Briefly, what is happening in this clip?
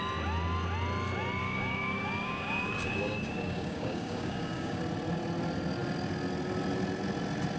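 Jetstream 31's Garrett TPE331 turboprop spooling up during engine start, heard from the cabin beside it: a whine rising steadily in pitch as the propeller gathers speed, over a low hum.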